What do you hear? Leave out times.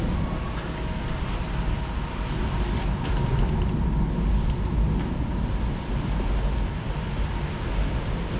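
A bicycle ridden on concrete: a steady low rumble of tyres and wind on the microphone.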